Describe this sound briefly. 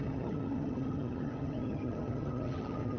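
A steady mechanical hum that holds one low pitch throughout.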